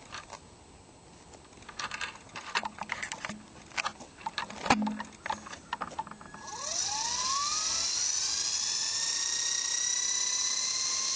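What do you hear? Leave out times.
Scattered clicks and knocks.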